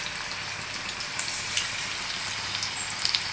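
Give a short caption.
Batter-coated green beans deep-frying in hot oil in a steel kadai: a steady sizzle with scattered small crackles and pops.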